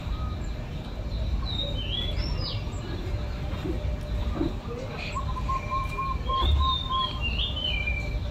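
Birds chirping in the background: a few short, high whistled calls about two seconds in and again near the end, with a quick run of short notes a little past halfway, over a low steady background rumble.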